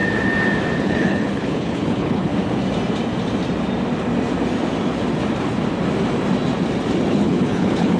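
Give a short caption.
Freight cars of a long CN mixed train (boxcars, centerbeam flatcars, a tank car) rolling past: a loud, steady rumble of steel wheels on rail with a few sharp knocks.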